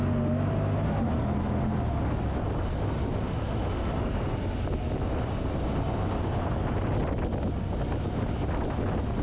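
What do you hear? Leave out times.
Off-road vehicle engine running steadily while riding a trail, with wind and trail noise on the microphone.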